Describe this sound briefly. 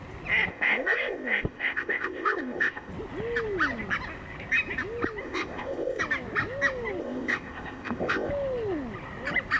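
Common eider drakes cooing.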